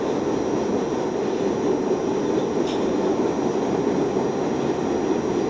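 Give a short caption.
R68A subway train running at speed, heard from inside the car.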